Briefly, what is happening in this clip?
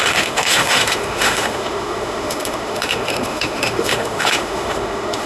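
Cherry quartz knife blade being pressure-flaked: sharp clicks of flakes snapping off the stone's edge.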